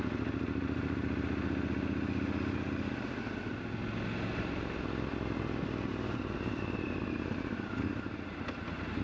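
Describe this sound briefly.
Triumph Scrambler 1200 XC's 1200 cc parallel-twin engine running under way, recorded raw from the bike.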